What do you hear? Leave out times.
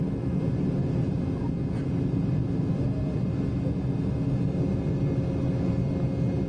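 Embraer E190's twin GE CF34-10E turbofans at takeoff power, heard inside the cabin during lift-off and climb-out.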